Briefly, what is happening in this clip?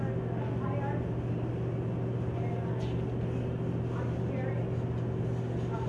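Classroom room tone: a steady low hum with faint voices murmuring in the background and a few soft knocks.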